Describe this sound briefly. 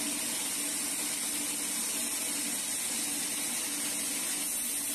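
Sawmill band saw running and cutting lengthwise through a teak log: a steady, unbroken noise of the blade in the wood over the machine's drive.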